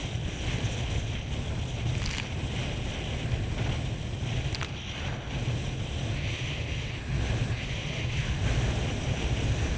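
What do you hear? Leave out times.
Water rushing and churning steadily past a water ski towed through a boat's wake, with wind buffeting the microphone.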